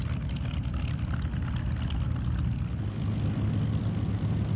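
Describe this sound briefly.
Curtiss P-40 Warhawk's Allison V-12 engine running steadily at low power on the ground, a deep, even propeller-engine drone.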